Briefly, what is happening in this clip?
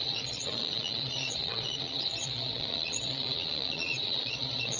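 Food extruder running steadily: a continuous motor hum with a high whine, with scattered faint high squeaks on top.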